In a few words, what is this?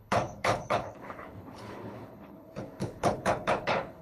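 hammer on anvil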